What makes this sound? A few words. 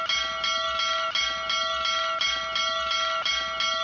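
bell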